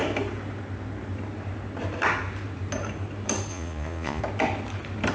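Scattered small metallic clicks and knocks, about five of them, as hands handle the chuck and quill of a bench drill press, over a low steady hum.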